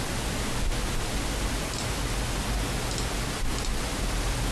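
About five faint computer mouse clicks, spaced a second or so apart, over low steady room noise.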